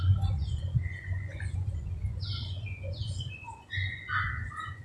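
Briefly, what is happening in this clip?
Budgerigars chirping softly.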